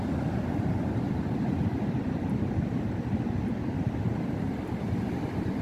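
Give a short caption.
South Atlantic surf breaking and washing up a sandy beach: a steady rushing noise with no distinct crashes.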